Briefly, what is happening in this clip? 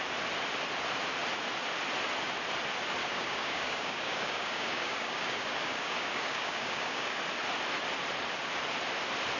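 Heavy rain falling steadily: a dense, even hiss with no let-up.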